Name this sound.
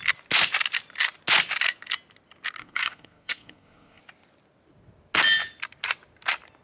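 rifle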